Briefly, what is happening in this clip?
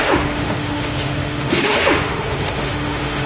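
A coilover shock being worked in a spring compressor.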